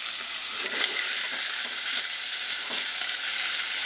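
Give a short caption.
Chicken pieces sizzling steadily in hot oil in a nonstick pot, with the scrape and knock of a wooden utensil against the pot now and then as they are stirred and turned.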